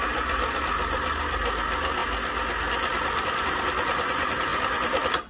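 Sewing machine running its bobbin winder, a steady whir as the bobbin fills with thread. It cuts off abruptly about five seconds in, with the bobbin full.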